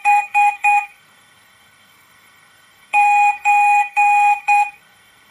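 Piezo buzzer beeping Morse code with one steady mid-pitched tone: a quick run of short beeps, a pause of about two seconds, then three long beeps and a short one. The closing long-long-long-short is a microcontroller's reply coding a stored space character.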